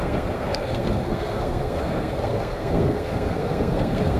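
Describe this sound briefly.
Wind buffeting the microphone of a handlebar-mounted camera on a moving bicycle, a steady rushing that swells and dips, with a few faint clicks.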